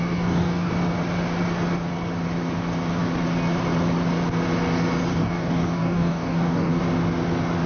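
Fire engine's diesel engine running steadily as the truck drives slowly, heard from on top of the truck, with an even low drone and no siren.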